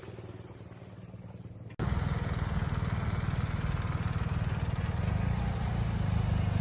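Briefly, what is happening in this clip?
Several adventure motorcycles riding past on a gravel track, their engines running, with wind buffeting the microphone.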